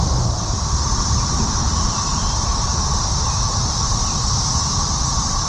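Dense chorus of Brood XIX 13-year periodic cicadas in the trees: a steady, high-pitched droning whine that never lets up, over a low rumble.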